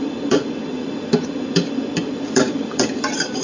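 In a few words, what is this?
fork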